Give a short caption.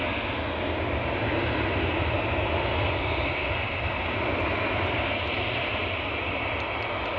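Bombardier Learjet 60's two rear-mounted Pratt & Whitney Canada PW305A turbofans at takeoff power through the takeoff roll and lift-off. A steady, loud jet noise with a high whine that gradually dulls as the jet draws away.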